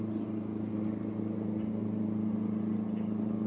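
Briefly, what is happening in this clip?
A steady, low droning hum with an even pitch.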